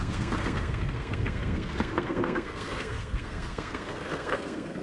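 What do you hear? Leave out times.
Wind buffeting the microphone and tyres rumbling over a dirt trail as a Propain Ekano electric mountain bike is ridden downhill. The bike rattles and knocks over bumps throughout.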